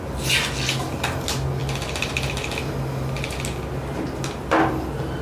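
Ear irrigation of a dog's ear: a syringe flushing the ear canal and fingers working the flushed ear, giving a run of sharp clicks and crackles, then one louder short sound near the end. A low steady hum runs underneath.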